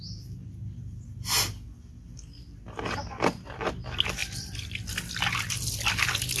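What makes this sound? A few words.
water splashing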